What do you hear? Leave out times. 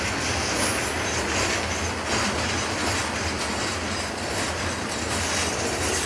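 Freight cars rolling past close by: a steady rumble and clatter of steel wheels on the rails.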